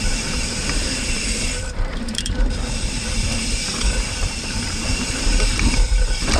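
Hardtail mountain bike riding a rough dirt trail: tyres rolling and rattling over dirt and rock, with a steady low wind rumble on the microphone and scattered knocks from the bike.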